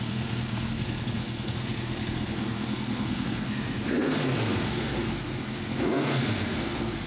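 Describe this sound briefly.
Suzuki GSF1200 Bandit's inline-four engine idling through a stainless 4-1 exhaust with a Beowulf short end can, with stage 3 air filters and carb jets. The throttle is blipped in short revs that rise and fall quickly.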